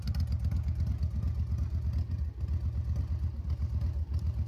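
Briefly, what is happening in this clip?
2005 Victory Kingpin's V-twin engine idling steadily.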